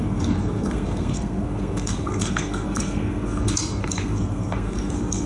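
People chewing and biting into sticky, sauce-coated Korean spicy fried chicken wings, with scattered short wet mouth clicks over a steady low hum.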